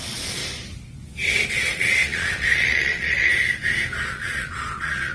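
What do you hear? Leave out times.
A person breathing deeply: a short breath.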